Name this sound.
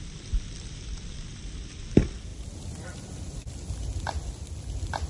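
flying disc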